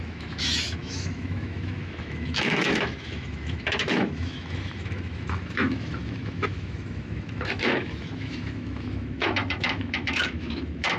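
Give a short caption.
A run of scattered knocks and clicks over a steady low hum.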